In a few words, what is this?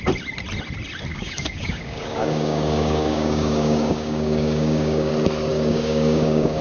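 boat engine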